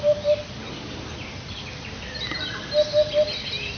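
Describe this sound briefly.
Eurasian hoopoe singing its low triple "oop-oop-oop".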